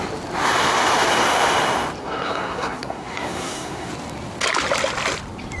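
Water splashing as a small bass is handled and released over the side of a boat, with a noisy wash early on and one short, sharp splash about four and a half seconds in.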